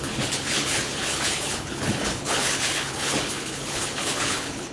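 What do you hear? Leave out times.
Plastic packaging rustling and crinkling as a parcel is unwrapped and a bagged garment is pulled out, in irregular handfuls of rustles.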